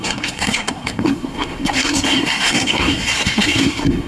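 Close-up eating sounds: chewing and wet smacking with scattered sharp clicks as crispy fried danggit (dried rabbitfish) and mango are eaten.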